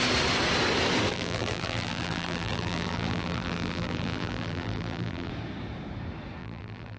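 Jet airliner flying low overhead: a broad rushing engine noise with a faint high whine that drops a little in pitch early on, fading steadily away.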